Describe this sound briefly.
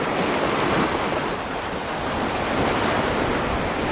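Small ocean surf breaking and washing up a sandy beach.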